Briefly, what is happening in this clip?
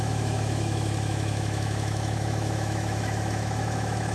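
Compact tractor's diesel engine running steadily at low revs, a constant low hum with no change in speed.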